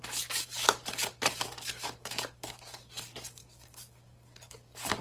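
A deck of large oracle cards being shuffled by hand, the cards slipping and snapping against each other in quick crisp clicks about four a second. The clicks fade out for about a second and a half, then start again near the end.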